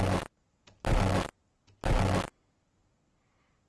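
A short recorded sound fragment played back three times, about a second apart: each time a harsh, buzzy half-second burst with a voice-like pitch underneath. An instrumental transcommunication experimenter hears it as the word "path", which he takes for a spirit-voice imprint.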